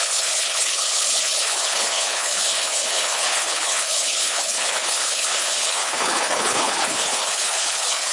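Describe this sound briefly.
FPV racing quadcopter's brushless motors and propellers whining in flight: a steady high whine whose pitch wavers slightly, over a hiss of rushing air.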